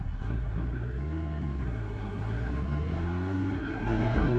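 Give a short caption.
Kawasaki ZX-10R inline-four through an Austin Racing aftermarket exhaust, ridden in traffic.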